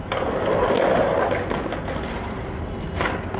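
Skateboard wheels rolling on concrete, with one sharp, loud clack of the board about a second in and a smaller knock near the end.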